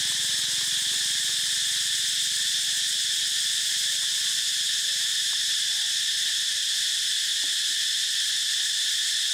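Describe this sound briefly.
Steady, loud drone of a tropical insect chorus, many insects calling together without a break.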